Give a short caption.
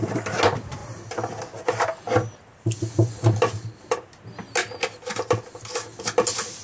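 Remington 870 pump shotgun being reassembled by hand.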